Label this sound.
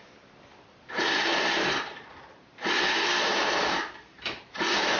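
electric starter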